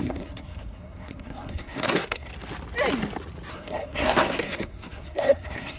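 A husky digging its nose into a paper gift bag, the paper crinkling and rustling in noisy bursts, with several short whining calls that fall in pitch.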